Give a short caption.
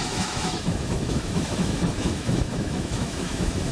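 Steam-hauled train on the move, heard from a carriage window behind the locomotive: a continuous mix of wheels on rail and steam hiss.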